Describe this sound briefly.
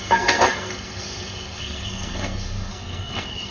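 Stainless steel pan and lid clinking while okra cooks in boiling water.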